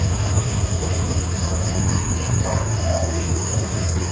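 Crickets chirping in a continuous, evenly pulsing high trill, over a steady low hum.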